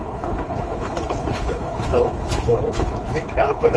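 A steady low rumble, with a few short faint voice sounds in the middle and a woman speaking briefly near the end.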